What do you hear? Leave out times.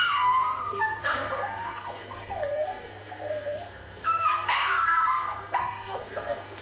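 Puppy whining and yipping.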